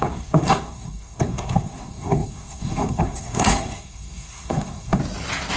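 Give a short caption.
Scissors cutting the plastic packing straps on a cardboard dehumidifier box: a run of sharp snips and snaps with rustling and knocking of the box in between.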